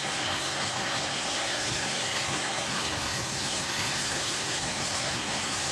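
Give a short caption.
Steady hissing of a firework burning on a spinning Beyblade, throwing out a constant spray of sparks.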